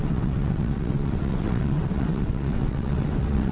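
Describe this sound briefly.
Steady road and wind noise inside a car cruising at highway speed, a constant low rumble with no alerts or other distinct events.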